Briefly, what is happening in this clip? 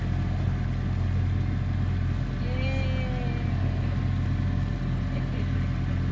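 Boat engine idling with a steady low hum.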